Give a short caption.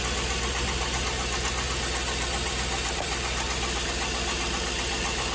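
GM LS V8 idling with its valve cover off, its exposed valvetrain making a pronounced knocking noise. The engine is misfiring on cylinder 7, and the mechanic suspects a cam lobe and roller lifter on that cylinder wiping each other out.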